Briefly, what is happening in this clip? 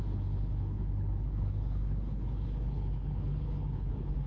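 Lada 2101/21011 four-cylinder engine running under way, heard from inside the cabin with road and tyre noise. The engine note rises and falls with the throttle.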